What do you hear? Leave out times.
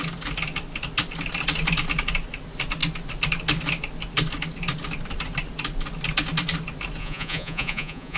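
Typing on a computer keyboard: a quick, irregular run of keystroke clicks, over a steady low hum.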